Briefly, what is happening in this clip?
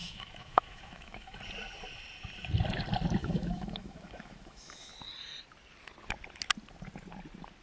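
Water sloshing and slapping around a camera housing at the surface, with sharp clicks of water striking the housing as it dips in and out.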